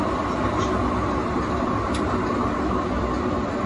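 Melbourne A2-class tram in motion, heard from inside at the front: a steady, even running rumble of the tram on its rails.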